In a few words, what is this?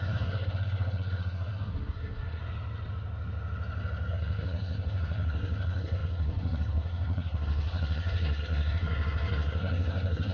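diesel locomotive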